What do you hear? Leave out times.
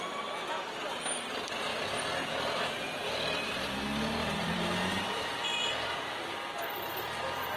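Congested street traffic at close range: motor scooters and cars running and edging past, with people's voices in the mix.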